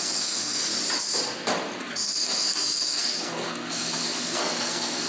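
Jarring-line conveyor and its tunnel unit running, with a steady high-pitched hiss and whine that cuts out briefly twice. A few knocks of glass jars sound about one and two seconds in.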